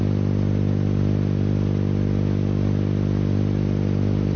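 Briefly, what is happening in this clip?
Steady low electrical hum with many overtones, unchanging in pitch and level.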